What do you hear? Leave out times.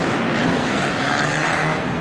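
Engines of several racing quads (ATVs) revving up and down over the jumps of an indoor dirt motocross track.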